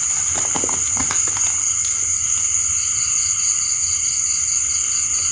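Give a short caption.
Night insect chorus.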